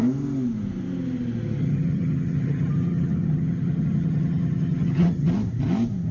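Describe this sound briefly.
Lamborghini Diablo VT's V12 engine idling, blipped repeatedly on the throttle so the note rises and falls, sometimes in quick runs of several blips.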